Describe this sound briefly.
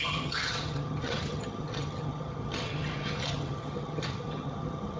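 Close-up eating sounds.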